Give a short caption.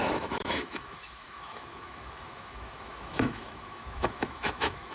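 Chef's knife cutting a peeled eggplant lengthwise into strips on a tray: two longer scraping slicing strokes, and several sharp taps and knocks of the blade against the tray.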